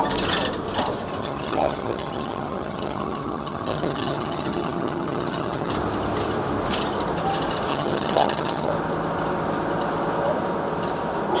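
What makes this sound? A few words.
bus engine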